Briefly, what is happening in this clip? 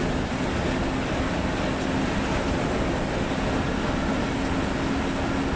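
Intercity bus at highway speed heard from the cab.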